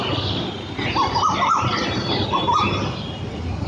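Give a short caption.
A pair of black drongos calling back and forth.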